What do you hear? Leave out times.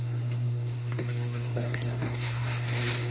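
A person chewing food quietly, over a steady low hum, with a few faint small clicks.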